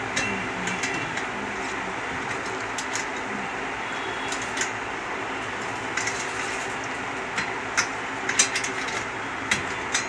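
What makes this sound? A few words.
metal parts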